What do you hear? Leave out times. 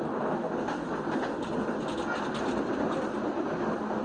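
Steady running noise of a moving train heard from inside its rear cab.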